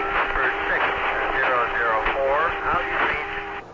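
Two-way radio voice transmission between a ground control station and an airliner in flight, sent over a satellite link. It sounds thin and band-limited, with a steady tone underneath, and the talk stops shortly before the end.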